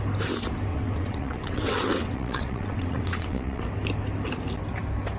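A person eating thick udon noodles: two short slurps, about half a second and two seconds in, then soft chewing with a few small clicks.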